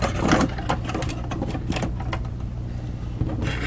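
Irregular light clicks and taps of hands handling small objects on a workbench.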